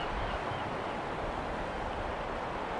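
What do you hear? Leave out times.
Steady rushing ambience of surf and wind.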